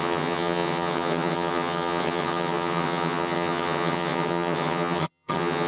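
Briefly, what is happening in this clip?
Chainsaw engine running steadily as it cuts into a tree trunk to fell it, the sound holding at one even pitch and level throughout.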